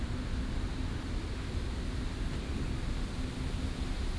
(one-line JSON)
{"title": "National Museum Of Natural Science, Taiwan - Botanical garden", "date": "2017-03-22 14:08:00", "description": "walking in the Botanical garden, Traffic sound", "latitude": "24.16", "longitude": "120.67", "altitude": "97", "timezone": "Asia/Taipei"}